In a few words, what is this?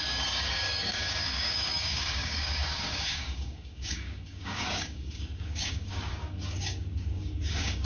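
scissors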